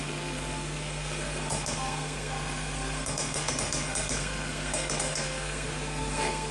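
Laptop keyboard keys tapped in short runs: two keystrokes about one and a half seconds in, a quick run of about eight, then about five more, over a faint steady hum.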